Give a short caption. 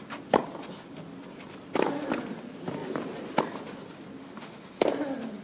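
Tennis rally on clay.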